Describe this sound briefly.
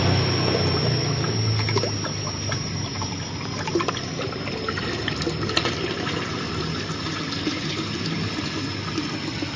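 Water running from a garden hose into a small cement fish pond, a steady pouring and trickling splash on the pond's surface as it is topped up.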